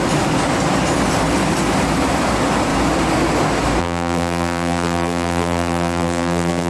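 Glass-bottle frosting production line machinery running: a loud, steady mechanical hum and hiss with no rhythm or sudden events.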